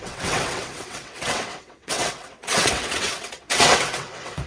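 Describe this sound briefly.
Tissue paper rustling and crinkling in repeated bursts as sneakers are unwrapped and lifted out of their box.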